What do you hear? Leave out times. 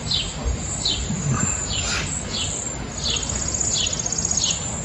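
A flock of cedar waxwings calling.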